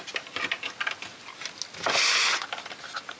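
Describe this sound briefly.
Small scattered clicks and taps of a plastic lamp housing, circuit board and wires being handled and worked loose.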